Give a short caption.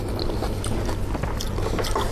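Ripe, juicy star fruit being bitten and chewed close to a lapel microphone: a run of crisp bites and wet crunches, irregularly spaced.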